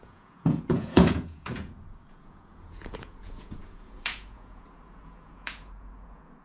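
Wooden cot panels knocking against each other as they are handled and propped against a wall: a quick cluster of knocks about half a second in, then a few lighter taps.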